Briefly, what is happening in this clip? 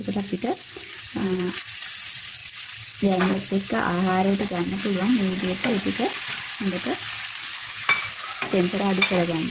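Chopped garlic, red onion and curry leaves sizzling in hot oil in a non-stick frying pan, stirred with a metal spoon.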